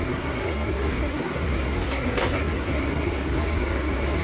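Steady ventilation-fan noise with a low hum, as from a commercial kitchen's extraction. A few light clinks, like a metal utensil against a pot, come about two seconds in and again near the end.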